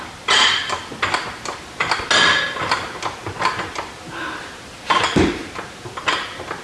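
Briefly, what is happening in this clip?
Irregular metal clanks and knocks of steel floor jacks and tools being shifted on a concrete floor, some ringing briefly.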